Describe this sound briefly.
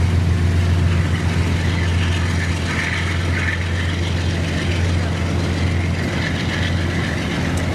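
Amtrak passenger train rolling past, its stainless-steel coaches giving a steady low rumble with wheels clattering and hissing on the rails.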